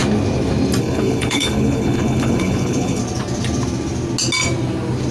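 A wooden spoon knocking and scraping against a ceramic bowl while scooping rice: short sharp clinks, the loudest a pair about a second in and another pair about four seconds in, over a steady low background noise.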